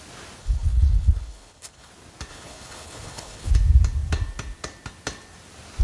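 Three dull low thumps with light taps and clicks between them, as bent exhaust tubing is shifted on its wooden blocks and a level is held against it.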